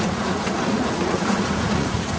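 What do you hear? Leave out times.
Dog sled running behind a team of huskies: a steady rushing noise of the runners and paws over snow, with light irregular jingling of the harness metal.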